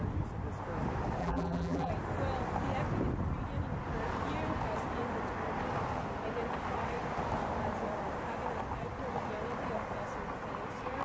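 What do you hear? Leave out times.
A woman talking close to the microphone, over steady road traffic noise.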